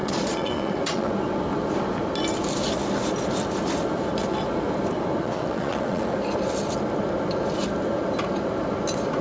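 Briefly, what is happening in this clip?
Coal forge fire burning, with scattered sharp pops and ticks from the coal over a steady blower whir.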